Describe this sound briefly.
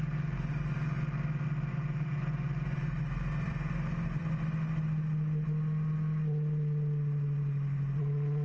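Kawasaki ZX-10R's inline-four engine running hard at road speed, heard from a camera on the bike.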